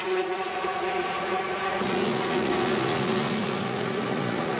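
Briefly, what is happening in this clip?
Several endurance race cars, sports prototypes and GT cars, running at racing speed past the fence. Their engine notes overlap and keep climbing through the gears and sliding down as cars pass or brake and downshift, with no break in the noise.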